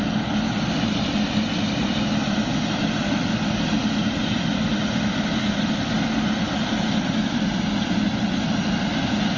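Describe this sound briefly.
Boeing 777-300ER's twin GE90 jet engines running steadily: a constant deep rumble and whine at an even level.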